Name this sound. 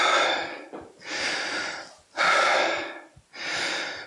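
breathing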